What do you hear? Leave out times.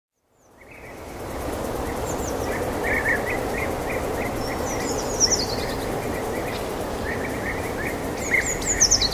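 Forest ambience with birds singing over a steady background hiss.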